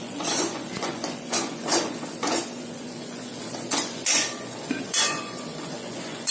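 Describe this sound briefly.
Steel spoon stirring and scraping a thick onion-and-coconut masala in a metal kadhai.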